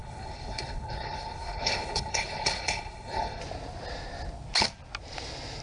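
Scattered faint sharp clicks of airsoft gunfire across the field, with one loud short burst about four and a half seconds in.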